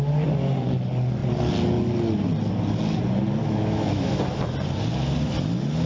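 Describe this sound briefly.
Demolition derby compact car's engine revving up and down repeatedly as it accelerates and backs off, with a couple of short collision bangs from it ramming another car.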